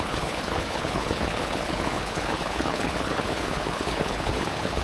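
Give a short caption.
Heavy rain falling steadily on foliage and a wet paved path, a dense, even patter of drops.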